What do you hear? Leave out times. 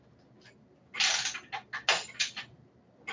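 Ratchet wrench clicking in short, repeated strokes as a caster is tightened onto the rear frame of a wheelchair, in runs with brief pauses between them.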